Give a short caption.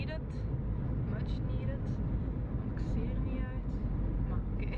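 A woman's voice, talking or singing, over the steady low rumble of a car heard from inside the cabin.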